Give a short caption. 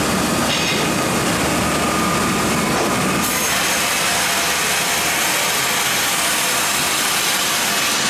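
Mebor HTZ 1200 PLUS horizontal band sawmill running while sawing softwood: a loud, steady mechanical noise with a faint high whine.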